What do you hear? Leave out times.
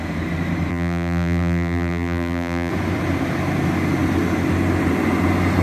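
ScotRail Class 158 diesel multiple unit departing under power, its underfloor diesel engines running steadily.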